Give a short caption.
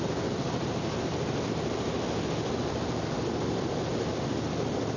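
Robinson R44 Clipper II helicopter in cruise, heard from inside the cabin: the steady, loud drone of its piston engine and rotors.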